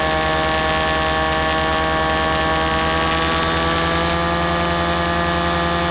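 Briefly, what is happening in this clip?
Motor of the aircraft carrying the camera, running steadily as a whine of several tones.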